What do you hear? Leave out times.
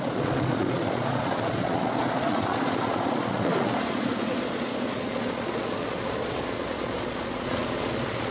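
Industrial wood chipper line running, its electric drive motors and chip conveyors giving a loud, steady machine noise.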